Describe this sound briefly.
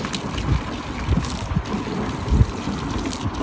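Garden hose water jet hissing and splashing into a plastic paddling pool and over a dog that snaps at the stream, with irregular splashes, crackles and low thumps.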